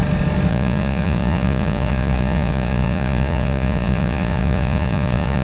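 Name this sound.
cricket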